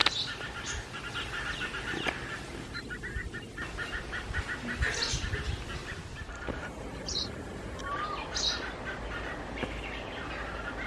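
House sparrow fledglings begging to be fed: runs of rapid, repeated chirps, with several short, higher chirps over them.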